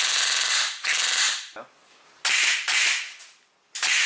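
High rate-of-fire M4-style airsoft electric gun (AEG) firing short full-auto bursts: about five rapid buzzing strings, each under a second, with brief pauses between them.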